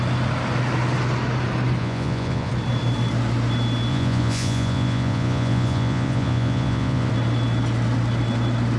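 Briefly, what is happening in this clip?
A road milling machine and a Volvo FH dump truck running together in a steady, loud diesel drone as milled asphalt is conveyed into the truck.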